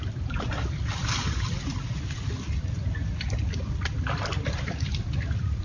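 Small splashes and trickling water from a monkey swimming through floodwater, with a brief louder splash about a second in, over a steady low background noise.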